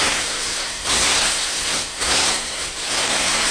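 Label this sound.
rustling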